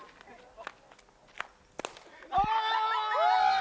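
A single sharp crack of a cricket bat striking the ball about halfway through, then several people shouting "Oh! Oh!" in excitement.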